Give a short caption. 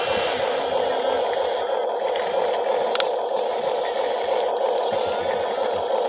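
Small electric gear motors of radio-controlled model construction machines, an excavator and a bulldozer, whirring and grinding, with short whines that glide up and down in pitch as the motors start and stop.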